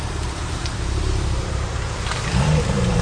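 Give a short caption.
Porsche Cayman GT4's flat-six engine running at low speed.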